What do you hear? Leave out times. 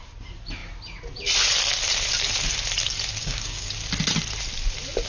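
Food sizzling in a hot pan.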